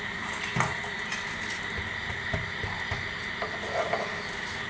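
Egg omelette sizzling softly and steadily in coconut oil in a pan, nearly cooked, with a couple of light taps of the spatula against the pan.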